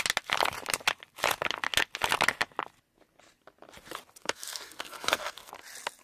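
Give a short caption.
Thin clear plastic zip bag crinkling and crackling as fingers squeeze and knead a soft squishy toy inside it. The crinkling comes in dense runs with brief pauses.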